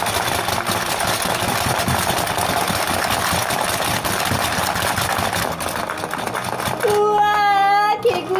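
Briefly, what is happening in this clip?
Fast, continuous clatter of a plastic frog-feeding board game: levers pressed over and over make the frogs' jaws snap and rattle through gel beads in the plastic tray.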